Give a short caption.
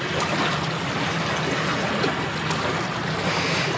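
Small waves washing against a rocky shoreline, a noisy wash that swells and fades, over a steady low hum.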